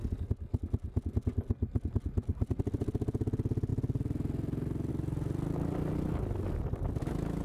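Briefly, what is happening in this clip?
ATV engine running close up as the quad rides along a dirt trail.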